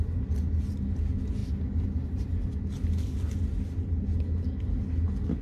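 A steady low rumble, with light rustles and clicks over it.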